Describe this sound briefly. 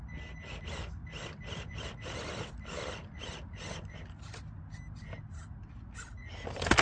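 Traxxas TRX-4M mini crawler working on a steep rock step: a faint steady motor whine under a dense run of small scrapes and clicks as its tyres scrabble against stone.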